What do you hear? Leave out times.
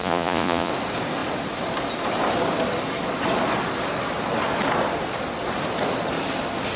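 Sawmill lumber-handling machinery running: chain conveyors clattering as boards ride through, with repeated knocks of boards and a high metallic squeal.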